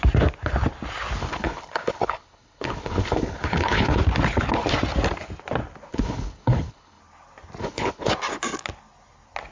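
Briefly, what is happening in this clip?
Packaging of a Samsung phone being handled: a paper carrier bag and cardboard box rustling, with wrapping crinkling and tearing and small taps and clicks.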